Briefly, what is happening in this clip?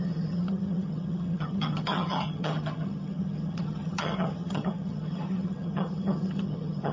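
Craft materials handled on a tabletop.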